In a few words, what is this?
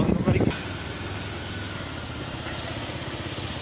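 motorcycle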